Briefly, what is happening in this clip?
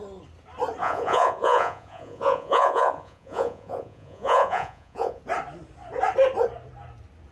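Dogs barking repeatedly in quick runs of short, sharp barks.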